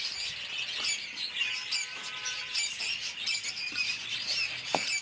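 A flock of budgerigars and lovebirds chattering continuously with high chirps and squawks, with a couple of sharp clicks a little after four and a half seconds in.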